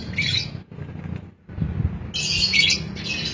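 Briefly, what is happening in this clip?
Lovebirds chirping in short, high bursts with brief pauses between them.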